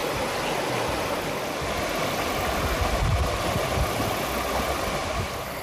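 Shallow, rocky creek rushing over stones in a riffle: a steady hiss of running water, with some low rumbling around the middle.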